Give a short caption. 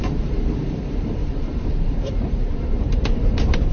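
Road traffic: motor vehicles running with a steady low rumble.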